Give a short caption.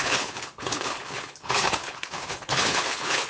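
Paper packaging rustling and crinkling in irregular bursts as it is handled.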